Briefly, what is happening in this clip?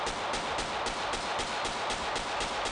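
Rapid semi-automatic fire from a 9mm pistol.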